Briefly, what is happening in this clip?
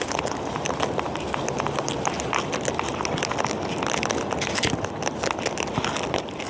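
Sulphur-crested cockatoos feeding on seed: a dense, irregular run of small clicks and cracks from their beaks picking and husking the seed.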